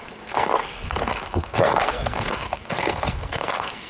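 Irregular crunching footsteps on frozen, frost-covered ground, with rustling close to the microphone.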